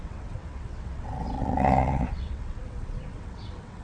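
Dog growling once with a rubber Kong toy held in its mouth, the growl swelling and fading over about a second midway through.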